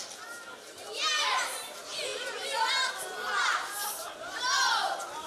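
Children's voices shouting out, in four or five high-pitched calls about a second apart.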